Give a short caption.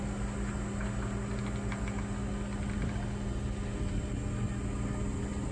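Diesel power pack of a heavy self-propelled transport trailer running steadily.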